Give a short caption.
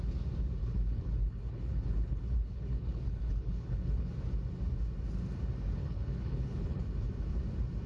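Steady low rumble of a car's road and engine noise heard from inside the cabin while driving on a snow-covered highway, with a few faint ticks scattered through it.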